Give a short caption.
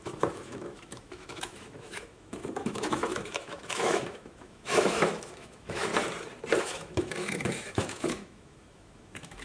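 Cardboard toy box and clear plastic packaging being handled and opened: irregular crinkling and rustling of plastic and scraping of cardboard.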